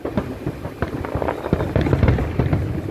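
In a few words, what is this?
fireworks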